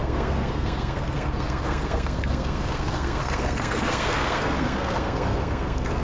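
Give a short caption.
A boat motor hums steadily under wind and water noise.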